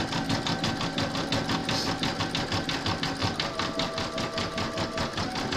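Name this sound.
embroidery machine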